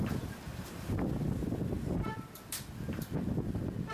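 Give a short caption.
Wind buffeting the microphone, with four short pitched tones like distant toots.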